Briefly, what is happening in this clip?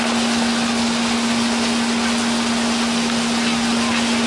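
A steady hum at one unchanging pitch under an even hiss, with a few faint ticks.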